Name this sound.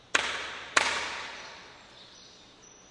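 percussion beats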